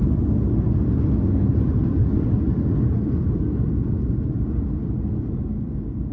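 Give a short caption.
Boeing 737 MAX landing roll heard from inside the cabin: a deep roar of engines and runway rumble.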